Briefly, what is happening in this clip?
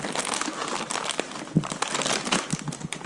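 Golden retriever rummaging with his head inside a cardboard box, crinkling and rustling the packing paper in it, with many small crackles.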